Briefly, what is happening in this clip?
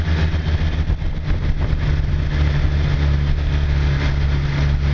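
Snowmobile engine running as the machine comes across the snow.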